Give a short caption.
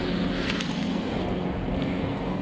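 Steady low mechanical hum over a rushing noise, with a few light taps of footsteps on concrete stairs.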